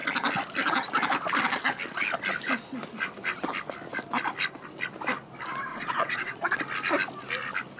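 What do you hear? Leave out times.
Flock of Indian Runner ducks quacking.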